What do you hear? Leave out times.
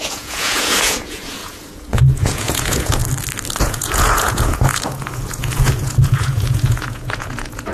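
Cloth pads rubbed, squeezed and scrunched against a condenser microphone's metal grille, making close, scratchy crinkling strokes.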